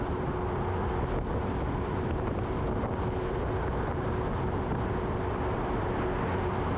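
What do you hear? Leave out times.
Kawasaki Ninja ZX-10R's inline-four engine running at a steady highway cruise under a constant rush of riding noise. The engine note holds nearly level, rising and dipping only slightly.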